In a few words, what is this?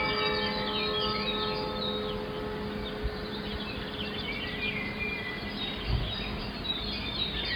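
bird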